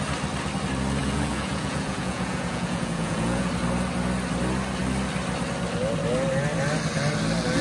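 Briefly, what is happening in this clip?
Snowmobile engine running under way, its pitch climbing as it accelerates and dropping back several times.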